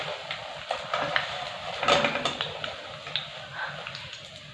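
Frying oil sizzling and fading as a wire spider strainer full of fried potato sticks is lifted out and held to drain over the pan, with scattered light clicks and ticks.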